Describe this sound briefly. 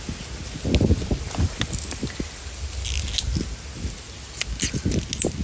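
Pea vines rustling and pods being snapped off by hand: irregular soft handling noise with a few low bumps.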